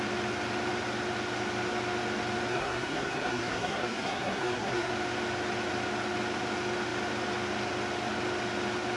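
Steady machine hum with an even hiss, like a fan running, holding a few faint steady tones and never changing.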